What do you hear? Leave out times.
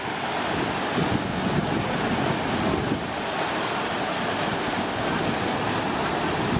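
Steady rush of white water at Elbow Falls, with wind rumbling on the microphone.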